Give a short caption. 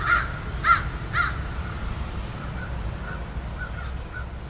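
Several crows cawing in repeated bursts of short, harsh calls, over a low rumble.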